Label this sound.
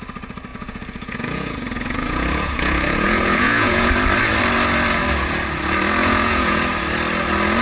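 dirt bike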